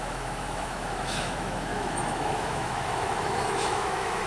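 Narrow-gauge steam tank locomotive No. 762 running slowly, a steady rumble and hiss that grows a little louder as it comes nearer, with two short puffs of hiss.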